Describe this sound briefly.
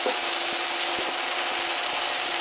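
MIG welding arc running with a steady crackling hiss as weld passes are laid along steel plate seams.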